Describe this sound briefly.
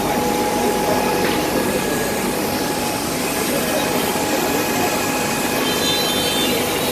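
Steady mechanical hum with a few constant tones, under indistinct background voices.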